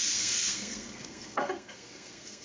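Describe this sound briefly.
Dry rubbing and scuffing of flour-dusted noodle dough being worked by hand on a granite countertop.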